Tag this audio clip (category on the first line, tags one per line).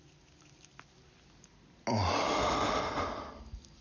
Sound effects > Human sounds and actions
Man
Wet
moans